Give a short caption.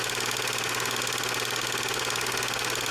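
Film projector's motor running steadily, a constant whirring hum over hiss.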